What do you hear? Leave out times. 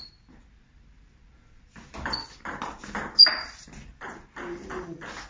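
Table tennis ball being played in a rally, clicking sharply off the bats and the table in quick succession.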